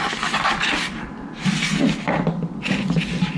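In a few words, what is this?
paddle shifter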